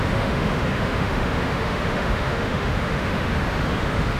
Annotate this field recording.
Same beach, same day but late in the evening. Lower tide and less wind resulting in a much weaker surf and thus less roar. Dummy head Microphopne facing seaward, about 6 meters away from the waterline. Recorded with a Sound Devices 702 field recorder and a modified Crown - SASS setup incorporating two Sennheiser mkh 20 microphones.